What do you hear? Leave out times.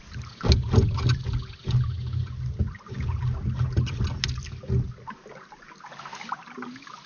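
Paddle strokes from an aluminum canoe: water swirling and dripping off the blade, with scattered knocks of the paddle and gear against the metal hull.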